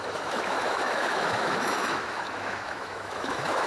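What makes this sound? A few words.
waves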